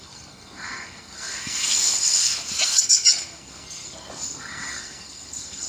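A goat bleating: one short, wavering bleat broken into three or four quick pulses about two and a half seconds in, after a breathy rustle, with fainter brief calls before and after.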